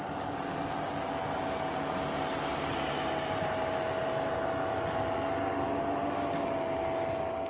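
Paramotor (powered paraglider) engine droning steadily in the distance, its pitch sinking slightly over the seconds. It cuts off suddenly near the end.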